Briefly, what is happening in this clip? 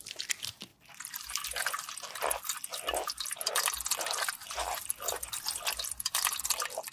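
A run of makeup-tool cleaning sounds.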